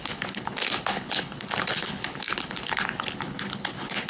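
Metallic foil snack wrapper crinkling in a quick, irregular run of sharp crackles as a wrapped lemon pie is handled and torn open.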